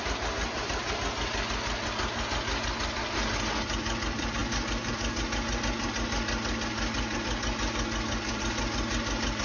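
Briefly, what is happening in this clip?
John Deere Model D's two-cylinder engine running.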